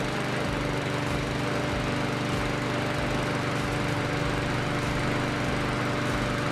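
Honda 160cc single-cylinder engine of a new Troy-Bilt TB240 self-propelled lawn mower running steadily at a constant speed, just after starting on the first pull. The sound cuts off near the end.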